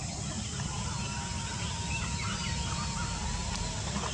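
Short scattered bird calls over a steady low rumble, with a thin steady tone held for about three seconds in the middle.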